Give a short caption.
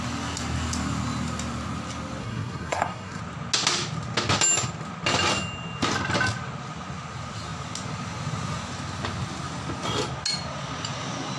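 Metal hand tools clinking and knocking against the steel body of a large air impact wrench as its bolts are worked with a long L-shaped hex key.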